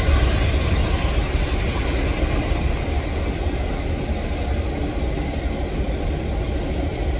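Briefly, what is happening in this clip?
Airbus A350-900's Rolls-Royce Trent XWB turbofans at takeoff thrust: a loud, deep rumble with jet roar as the airliner rolls, rotates and lifts off.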